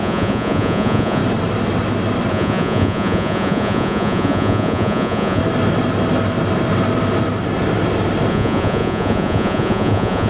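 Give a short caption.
Helicopter cabin noise in flight.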